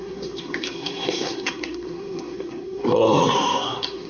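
Close-up eating sounds: light clicks of a spoon and fork against bowls and wet mouth sounds over a steady low hum. About three seconds in there is a short, louder throat sound.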